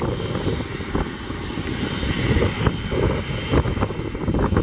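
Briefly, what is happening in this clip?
Turbofan engines of a twin-engined business jet, a Cessna Citation Excel-family, on its landing roll: a steady, fluctuating jet rumble with a fainter high hiss.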